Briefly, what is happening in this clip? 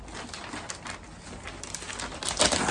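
Wrapping paper being torn and crinkled as a gift is unwrapped.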